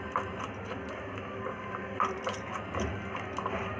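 A spoon stirring thick masala paste in a glass bowl: soft scraping with a few scattered light clinks against the glass, the sharpest about two seconds in.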